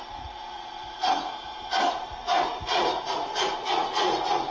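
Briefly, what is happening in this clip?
Sound decoder of a gauge 1 model DR class 64 steam locomotive.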